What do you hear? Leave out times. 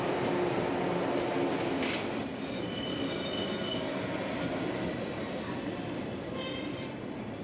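Electric multiple unit train pulling into a station platform, its running noise growing louder as it draws alongside.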